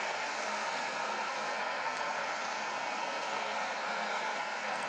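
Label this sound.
jet engine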